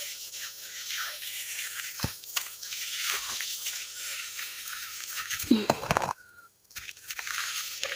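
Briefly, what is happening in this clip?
Water pouring from a garden hose onto dry soil, a faint steady splashing trickle.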